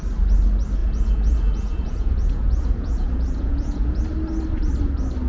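Rapid, evenly repeated high chirping, a short falling chirp about three times a second, over a steady low street rumble. A low steady drone joins about three seconds in.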